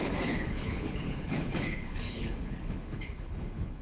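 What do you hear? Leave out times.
Moscow Metro 81-765/766/767 train accelerating out of the station, its wheels clattering over the rail joints under a steady high whine from the traction drive. The train grows loud.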